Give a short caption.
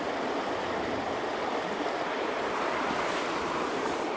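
Shallow, rocky stream running over stones close by: a steady, even rush of water.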